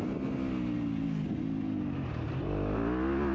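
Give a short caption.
Yamaha YZ250F dirt bike's single-cylinder four-stroke engine being ridden hard, revving up and dropping back again and again, its pitch climbing and falling with each burst of throttle and shift.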